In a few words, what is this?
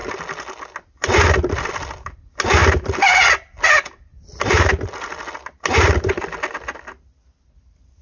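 outboard engine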